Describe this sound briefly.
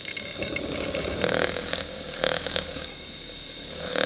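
Battery-powered handheld milk frother whirring as its wire whisk whips protein powder into milk in a mug, working it into a thick creamer.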